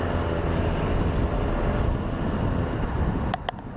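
Wind noise on an exterior-mounted camera on a moving diesel pickup truck, over the low drone of its engine and tyre noise. Near the end the noise briefly dips, with a couple of short sharp clicks.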